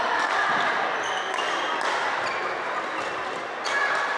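Badminton rally: sharp racket strikes on the shuttlecock, the loudest two about half a second apart, with sneakers squeaking briefly on the court floor over hall noise.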